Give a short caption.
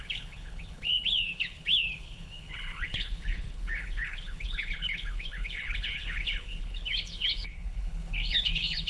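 Many songbirds singing and chirping together in a dense morning chorus of quick, overlapping calls.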